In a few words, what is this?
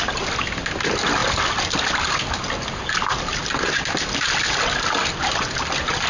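water splashing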